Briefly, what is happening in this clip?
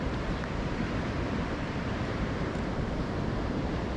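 Steady wash of low surf breaking along a sandy beach.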